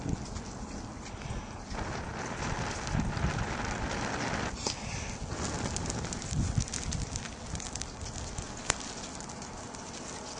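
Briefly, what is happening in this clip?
A person blowing into a dry-grass tinder bundle that holds a smouldering ember, coaxing it to flame.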